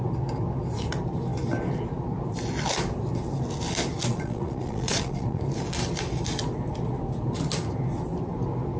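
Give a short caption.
Blue painter's tape being peeled off a glitter-coated metal tumbler: faint crackling and scattered sharp ticks at irregular intervals over a steady low hum.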